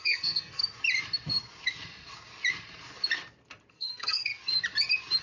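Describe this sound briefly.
Hand-cranked chrome pasta machine squeaking over and over as its crank turns and the rollers press a sheet of dough. The squeaks come in two runs.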